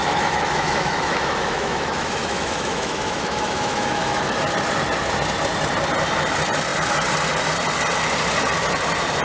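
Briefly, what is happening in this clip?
Diesel locomotive A-465 running light past at low speed, its engine droning steadily.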